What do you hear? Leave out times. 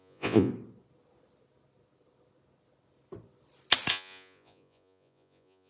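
Plastic mesh sieve of flour being tapped over a stainless-steel mixing bowl.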